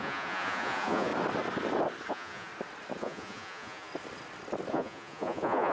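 Rushing wind and road noise while riding a bicycle, loudest in the first two seconds, then softer with scattered clicks and rattles.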